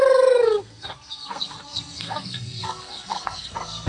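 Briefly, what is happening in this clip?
Backyard chickens calling.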